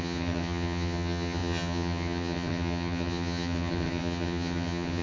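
Steady low background hum with a faint knock about one and a half seconds in.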